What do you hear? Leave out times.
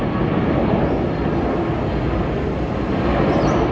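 Jet engines of a four-engine Boeing 747 freighter passing low overhead on approach with its landing gear down: a steady rumbling roar that builds in loudness.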